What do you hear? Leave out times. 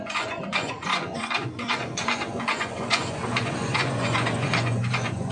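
Ratchet wrench clicking rapidly and unevenly as bolts on a van's front suspension are turned by hand.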